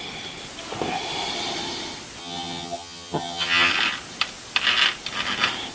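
Ratchet wrench turning the mill head's adjusting screw: a soft rasp, a couple of single clicks, then three short bursts of rapid clicking in the second half. The head is being backed off to take out the backlash and brought back to the reading.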